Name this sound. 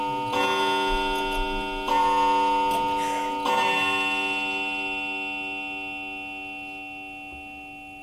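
clock chime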